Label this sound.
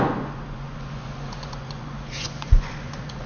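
knock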